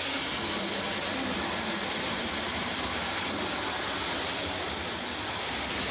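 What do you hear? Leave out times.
Prewar Lionel O gauge toy train running on three-rail tinplate track: steady electric-motor whir and wheel rattle.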